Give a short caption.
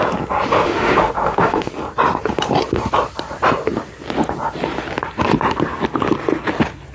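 A dog close to the microphone making a busy run of short, irregular noisy sounds and clicks.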